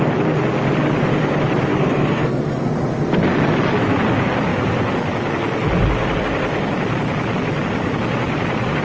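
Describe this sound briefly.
Aircraft engines running under a dense wash of combat noise.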